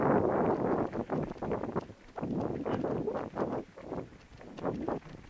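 Mountain bike rattling and knocking over rock as it descends a rough, rocky trail, with tyre rumble and wind buffeting the camera's microphone. Rapid, irregular jolts.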